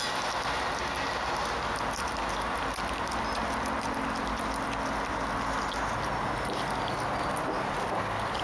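Yellow Labrador puppy chewing and gnawing a raw chicken leg, with scattered sharp crunches of bone, the loudest about three seconds in. A steady hiss sits underneath.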